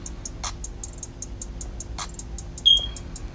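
Fast, even, high-pitched ticking, about five a second, typical of a calling insect, with one loud, sharp falling chirp about two and a half seconds in.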